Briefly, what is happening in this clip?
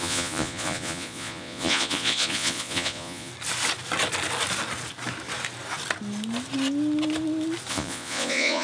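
Hands rummaging in a cardboard box of plastic-wrapped toiletries: continuous crinkling and rustling of plastic and cardboard with small clicks and knocks, over a steady low hum.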